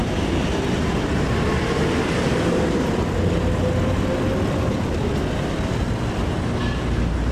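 Heavy street traffic passing close by: a loud, steady rumble of engines and tyres with a faint drawn-out whine that dips and rises.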